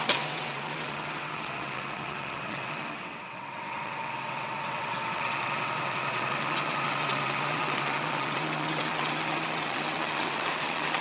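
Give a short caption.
Tractor engine running steadily while pulling a seed drill through the field, with a few sharp clicks and rattles.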